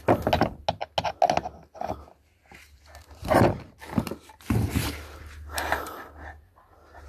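Pliers and hand tools knocking, clicking and scraping against a vacuum cleaner motor's metal housing on a workbench, a run of short knocks with one louder knock about three and a half seconds in.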